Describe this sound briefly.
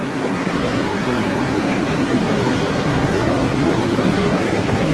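A steady, even rushing noise that holds at one level throughout.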